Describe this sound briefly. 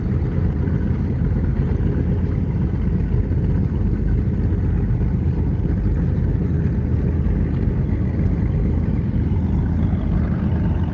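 Performance powerboat engines, including big twin outboards, running at low speed in a steady low engine note.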